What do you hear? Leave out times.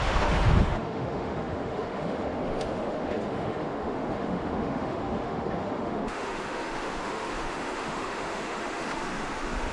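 Small rocky stream running over stones and riffles, a steady rush of water.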